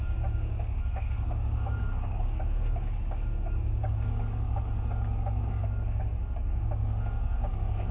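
DAF lorry's diesel engine running with a steady low drone, heard from inside the cab, while short high beeps repeat over it about every half second.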